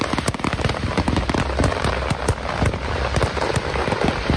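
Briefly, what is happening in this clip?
Aerial fireworks display at full barrage: a dense, unbroken run of bangs and crackling pops.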